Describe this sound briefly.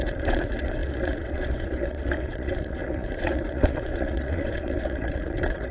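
Mountain bike rolling over a rough stony track: a steady rumble with many small rattling knocks, and wind on the microphone.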